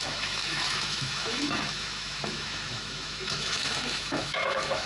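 Burger patties sizzling steadily on a tabletop grill. Metal tongs clack against the grill grate several times in the second half.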